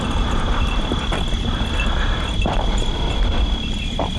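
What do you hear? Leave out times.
Steady, high-pitched chorus of night insects, with a few faint rustles and steps in the grass.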